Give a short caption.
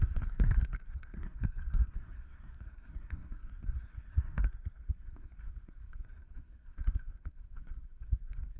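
Wind buffeting the microphone over the rumble and rattle of a mountain bike riding a rough dirt trail.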